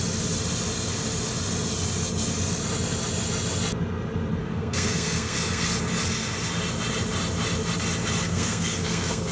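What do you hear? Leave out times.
Gravity-feed airbrush spraying paint in many short hissing bursts.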